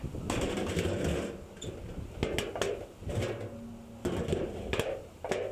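Gusts of wind buffeting the microphone, with a string of sharp knocks, clicks and rustles from the camera being moved and handled.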